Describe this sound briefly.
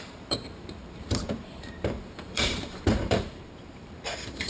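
Steel automatic-transmission parts being hand-assembled: irregular clinks, taps and knocks of metal on metal and on a steel workbench.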